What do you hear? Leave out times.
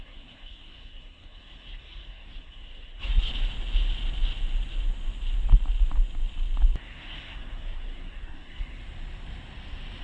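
Wind rushing and buffeting over the camera microphone of a bicycle descending a mountain road at speed.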